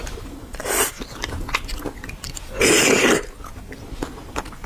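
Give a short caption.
Close-miked chewing and biting of spicy braised beef bone marrow and meat, with many sharp wet mouth clicks.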